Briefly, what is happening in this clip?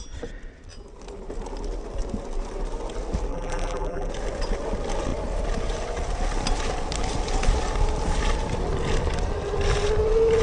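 Bafang BBSHD mid-drive e-bike motor whining under power.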